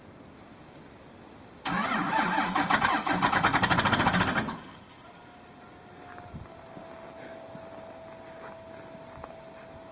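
Starter cranking a cold Cummins 24-valve inline-six diesel in a Dodge Ram 2500 for about three seconds, in quick even pulses. The engine does not catch: this is one of several tries at starting it in −20 °C cold.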